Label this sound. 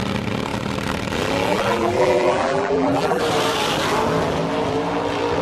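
drag car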